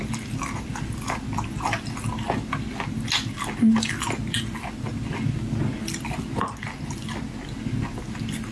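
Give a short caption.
Close-up eating sounds of marinated raw crab: shell pieces cracked and picked apart by hand, with many small clicks, sucking and wet chewing of the soft meat and roe.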